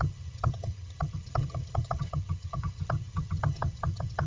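A stylus tapping and scratching on a tablet screen as a word is handwritten: irregular small clicks, several a second.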